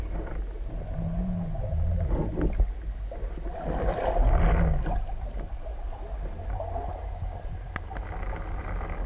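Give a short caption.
Muffled underwater noise picked up through a speargun-mounted camera's housing.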